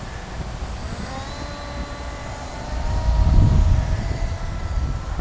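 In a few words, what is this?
RC airplane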